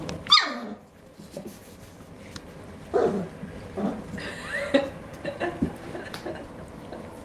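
Four-week-old standard poodle puppies yelping and yipping as they play with toys and each other: a sharp high yelp falling in pitch about half a second in, then a few shorter yips and barks in the middle.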